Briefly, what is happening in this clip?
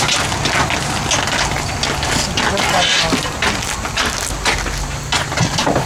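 Indistinct talk among baseball players, broken by scattered short clicks and knocks.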